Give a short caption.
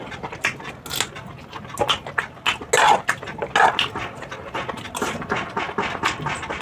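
Close-up mukbang eating sounds: chewing and lip smacks, with a spoon clinking and scraping on a ceramic plate of rice.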